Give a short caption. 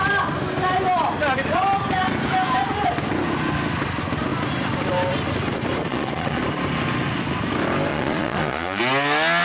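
Trials motorcycle engine running.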